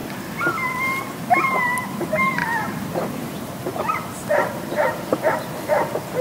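A dog whining: three drawn-out high whines, then a run of short whimpers at about three a second.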